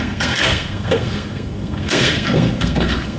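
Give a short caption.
Doors being worked.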